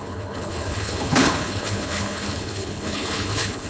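Pot of boiling water bubbling with spinach blanching in it, over a steady low hum; one short knock about one and a half seconds in.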